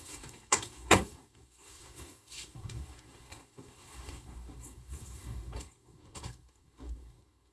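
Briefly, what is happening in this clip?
Irregular handling noises of someone moving around an open car hood: rustling, light clicks and knocks.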